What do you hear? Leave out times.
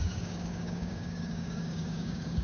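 Whine of an RC rock crawler's brushed electric motor and gears as the truck drives through beach sand.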